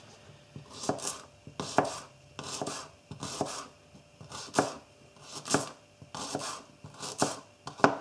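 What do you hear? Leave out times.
Spyderco Native 5 folding knife slicing spring onions on a cutting board: a steady run of crisp chopping strokes, each cut ending in a tap on the board.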